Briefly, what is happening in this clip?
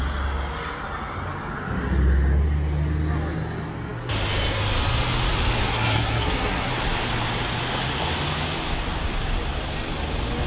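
Busy city-street traffic: car engines running and passing close by, with a strong low engine rumble.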